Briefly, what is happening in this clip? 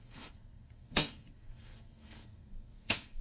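Hard-shell guitar case latches snapped shut one by one.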